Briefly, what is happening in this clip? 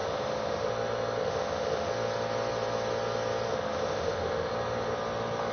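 Steady hiss of compressed air with a constant motor hum underneath, from automotive spray-painting equipment running without a break.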